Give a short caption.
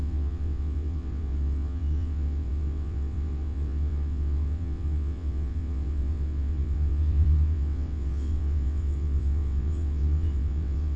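Inside a moving NJ Transit Multilevel passenger coach: a steady low rumble of the wheels on the rails.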